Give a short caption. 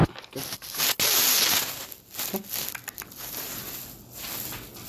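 Bloodhound chewing popcorn: a run of irregular crisp crunches.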